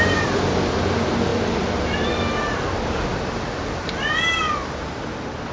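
A cat meowing three times, short calls each rising and then falling in pitch, the last the loudest.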